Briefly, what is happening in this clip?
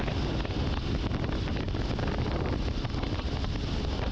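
Steady wind rush on the microphone of a Yamaha YBR125 motorcycle being ridden along a road, with its single-cylinder engine running underneath.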